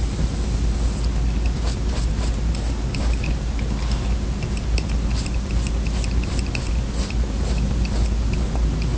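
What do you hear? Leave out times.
Flat paintbrush scraping acrylic paint across sketchbook paper and dabbing on a palette plate: scattered dry scratches and small clicks, over a steady low hum.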